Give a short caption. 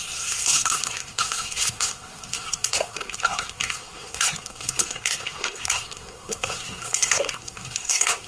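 Steel ladle stirring cut taro (arbi) pieces in salted water in a stainless steel bowl.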